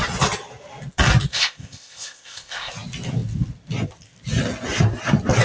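Plastic bubble wrap crinkling and rustling as a wrapped headset is handled and lifted out of a cardboard box, with the loudest crackle about a second in and bursts of handling noise after it.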